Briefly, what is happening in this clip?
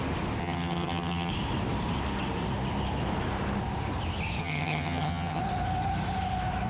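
Racing go-kart heard from the driver's seat at speed, its motor whine gliding lower and higher again as the kart slows into corners and accelerates out, over a steady rumble of tyres and chassis on the track.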